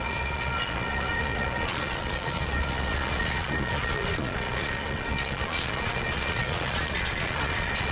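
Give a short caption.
Tank cars and a covered hopper of a freight train rolling past: a steady rumble of steel wheels on rail with repeated clicks over rail joints, and a steady high-pitched whine throughout.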